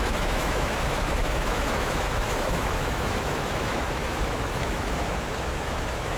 白沙灣 Sanzhi Dist., New Taipei City - The sound of the waves